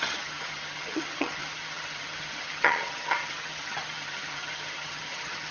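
Spiced masala sizzling steadily as it fries in a pan, with a few sharp clinks of utensils against the pan and jar, the loudest pair about three seconds in.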